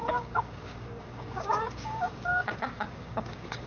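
Backyard chickens clucking in short calls, with a few sharp clicks in the second half.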